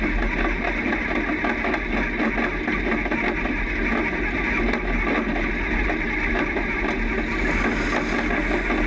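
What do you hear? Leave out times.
Dirt late model (Steel Head class) race car's engine running steadily, heard from inside the cockpit.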